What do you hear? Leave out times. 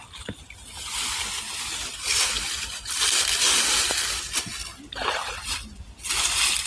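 Shallow muddy water splashing and dripping as hands work in it, and dry straw rustling and crackling in irregular bursts as a bundle of it is handled and laid down.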